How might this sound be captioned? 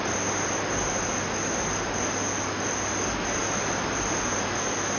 Soundscapes > Nature
Evening ambient sound recorded in front of a house near the beach in Goa, India. Crickets chirp steadily while distant sea waves roll in the background. Calm, tropical, and peaceful—ideal for coastal or nature scenes.